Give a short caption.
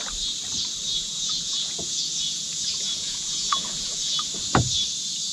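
Light water splashing and dripping around a small boat on a calm river.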